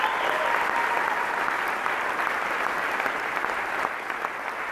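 Theatre audience and cast applauding steadily, with sharp individual claps standing out.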